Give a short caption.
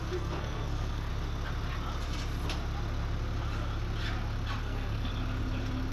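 A flatbed tow truck's engine running steadily with a low drone while a car is loaded onto its tilted bed.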